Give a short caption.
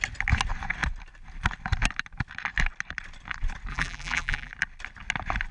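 Tirfor hand winch being worked with its lever, its jaws clacking in a steady clatter as the wire rope is tensioned to pull a tree over.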